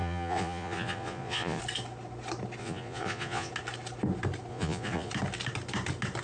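A plastic spoon stirring a crumbly white mixture in a glass bowl: irregular clicks, taps and scrapes as it knocks against the glass, with a few louder knocks.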